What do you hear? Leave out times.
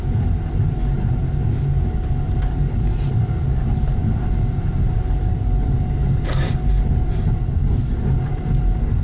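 Jōban Line local electric train running at reduced speed, heard from inside the driver's cab: a steady low rumble of wheels on rail with a faint steady motor tone.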